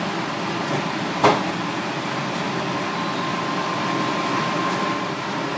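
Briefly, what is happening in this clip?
Steady mechanical hum.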